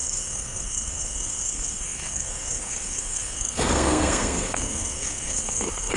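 Crickets chirping in a steady, rapidly pulsing high trill. About three and a half seconds in, a brief rustle lasting about a second, then a click and a couple of short, soft noises near the end.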